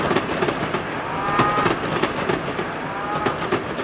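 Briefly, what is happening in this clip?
Closing part of the performance's soundscape score.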